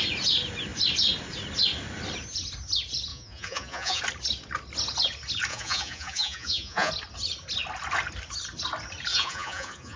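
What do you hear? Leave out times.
Water from a stone garden fountain pouring and splashing into an enamel bowl as raw lamb pieces are rinsed by hand.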